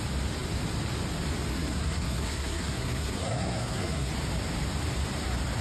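Tibumana Waterfall's falling water: a steady, even rush of noise.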